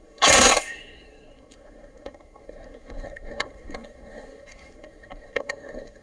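A single loud, sharp shot from the scoped rifle about half a second in, followed by faint rustling and a few small clicks.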